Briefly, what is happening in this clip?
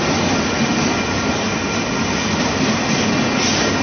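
Freight train of enclosed autorack cars rolling past close by.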